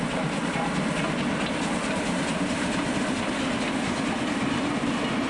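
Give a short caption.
Steam train rolling past.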